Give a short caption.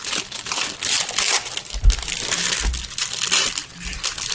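Foil trading-card pack wrappers crinkling and tearing as packs are ripped open and handled, a busy, ragged rustle that runs on without pause. Occasional low thumps come through under the rustle.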